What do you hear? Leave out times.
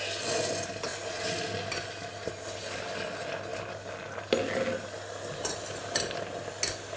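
A metal spoon taps against a stainless steel pot.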